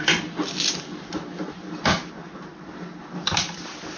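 A handful of short clicks and knocks, the loudest a sharp knock about two seconds in, over a faint steady low hum.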